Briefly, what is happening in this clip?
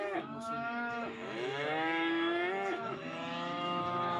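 Several cattle mooing loudly, long drawn-out calls that overlap one after another.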